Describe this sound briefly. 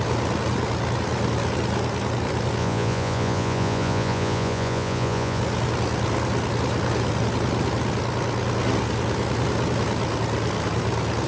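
The two Rolls-Royce Merlin V-12 engines of a de Havilland DH.98 Mosquito run steadily on the ground, propellers turning, with an even, unchanging engine note.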